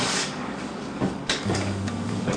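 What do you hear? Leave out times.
Oven door being opened and a metal baking sheet pulled out of the oven: several short clicks and clanks.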